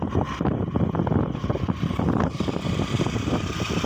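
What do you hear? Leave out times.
Steady road and wind noise heard from inside a moving road vehicle, with its engine running.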